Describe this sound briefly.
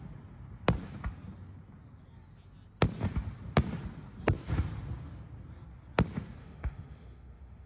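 Aerial firework shells bursting one after another, each a sharp boom that trails off in a rolling echo.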